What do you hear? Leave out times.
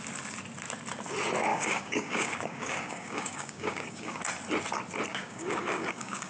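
Close-miked chewing and crunching of crispy KFC fried chicken and a chicken sandwich, with soft crackles and scattered sharp clicks.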